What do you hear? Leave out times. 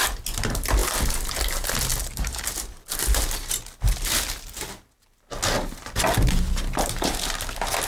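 Sealed packs of Bowman Draft Jumbo baseball cards being torn open by hand: a run of ripping and crinkling of the pack wrappers in separate bursts, with a few knocks as packs and cards are handled.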